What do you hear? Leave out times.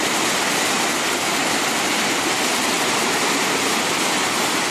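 Waterfall: white water pouring over and between boulders, a loud, steady rush with no break.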